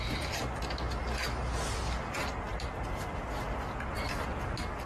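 Scattered light clicks and rubbing from hands handling the mini excavator's battery and jump-pack connections, over a low steady rumble.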